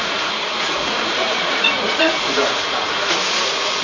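Indistinct murmur of children and adults talking in a crowded room, with scattered faint voice fragments and no clear words.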